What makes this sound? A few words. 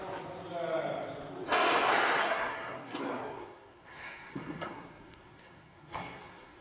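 elevator door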